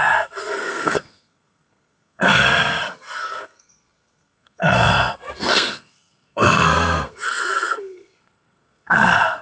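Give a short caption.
A man's loud grunts and groans in pain from the burn of very spicy chilli.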